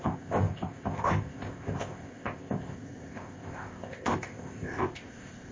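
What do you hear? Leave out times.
Hand-held can opener cutting around the lid of a metal can.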